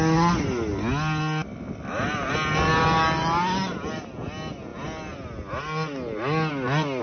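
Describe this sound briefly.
The 25cc petrol two-stroke engine of a large-scale RC truck, revving up and down over and over as the truck is driven. Between bursts of throttle it drops back to a steady lower note.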